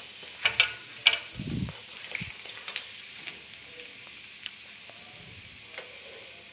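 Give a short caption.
Sabudana vadas deep-frying in hot oil in a kadhai, a steady sizzle, with a steel spoon clicking against the pan a few times as the vadas are lifted out and drained.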